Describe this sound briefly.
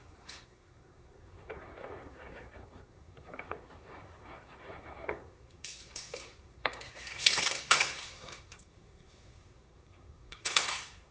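Steel tape measure being pulled out and let back in.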